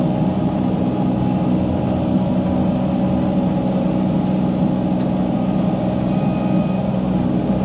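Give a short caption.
Mini excavator's diesel engine running steadily under the operator's control.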